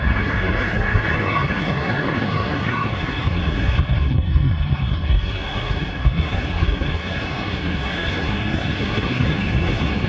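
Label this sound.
freight train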